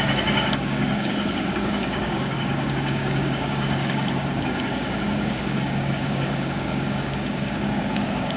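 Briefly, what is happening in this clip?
Cement carrier's diesel engine droning as the ship passes.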